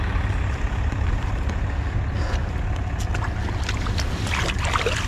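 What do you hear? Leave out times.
Wind buffeting the microphone with a steady low rumble.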